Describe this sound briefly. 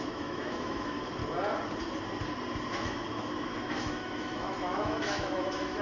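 Steady humming room noise of a restaurant, with faint voices in the background and scattered light clicks.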